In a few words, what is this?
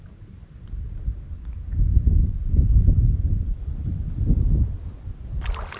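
fish splashing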